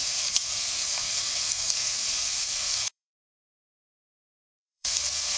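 Diced onion sizzling in hot oil in a frying pan, a steady hiss. About three seconds in it cuts off to dead silence, and it comes back about two seconds later.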